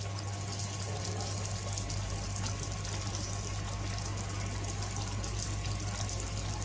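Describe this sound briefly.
Steady rushing background noise with a constant low hum underneath.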